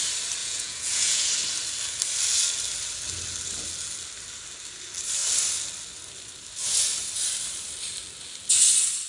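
Thin flour batter sizzling in a hot pan as a steel spoon spreads it into a pancake. The sizzle swells and eases every second or two.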